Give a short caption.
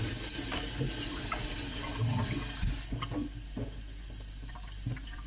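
Kitchen tap running and splashing into a stainless-steel sink while a cloth is rinsed and squeezed under the stream.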